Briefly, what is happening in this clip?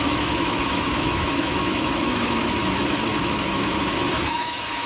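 Homemade band sawmill's blade cutting through a teak log.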